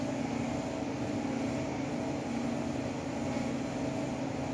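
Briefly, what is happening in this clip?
A steady mechanical hum with a few low, even tones over a constant hiss, like a running fan or motor.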